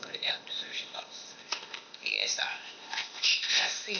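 Handling of a sunglasses box and its plastic wrapping: a scattered run of light clicks and crinkles, the sharpest about three and a half seconds in.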